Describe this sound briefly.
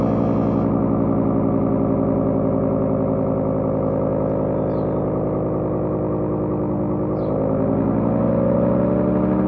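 Electric dual-rotor air raid siren driven by a variable-speed drive, sounding a chord of steady wailing tones.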